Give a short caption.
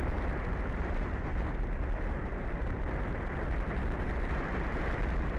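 Wind blowing hard across an exposed microphone: a loud, steady rush of noise, overloading the recording, with no let-up.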